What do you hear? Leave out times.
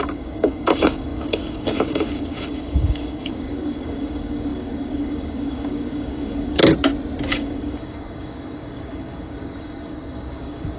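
Handling noises in a small camper interior: a run of knocks, clicks and clatters as bedding is thrown down and cosmetic bottles and jars are taken from a drawer.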